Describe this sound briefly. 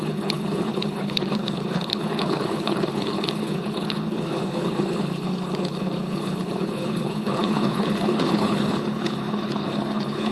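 Off-road buggy engines running at a steady speed.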